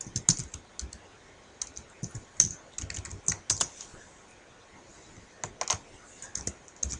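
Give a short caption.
Typing on a computer keyboard: quick runs of key clicks in irregular bursts.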